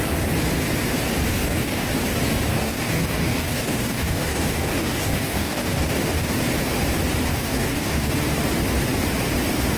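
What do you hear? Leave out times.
Waterfall and whitewater rapids rushing.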